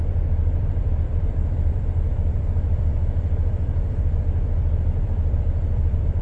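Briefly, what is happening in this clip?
A truck engine idling, heard from inside the cab as a steady low rumble.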